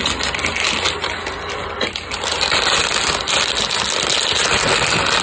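Plastic wrapping crinkling and rustling as it is handled, busier and louder from about halfway through.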